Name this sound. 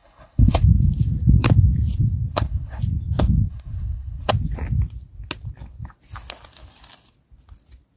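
knocks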